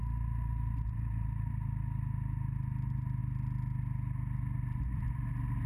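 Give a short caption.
Onboard sound of a vehicle's engine running steadily under road and wind noise, with a steady whine alongside.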